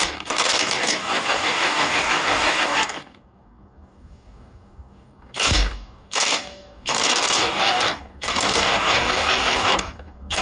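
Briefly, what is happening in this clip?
Honda GCV lawn engine being turned over, with a rapid mechanical clatter and whir.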